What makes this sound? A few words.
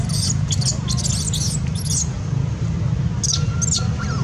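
baby monkey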